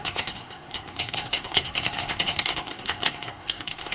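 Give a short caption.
Typing on an OLKB Planck 40% ortholinear keyboard fitted with Cherry MX Green clicky switches in a stainless steel plate and aluminium case: a dense, steady stream of key clicks.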